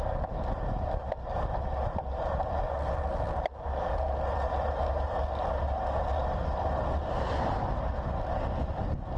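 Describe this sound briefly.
Wind buffeting a handlebar-mounted action camera on a road bike riding at speed, a loud, steady rush and rumble with the hum of the tyres on the asphalt underneath.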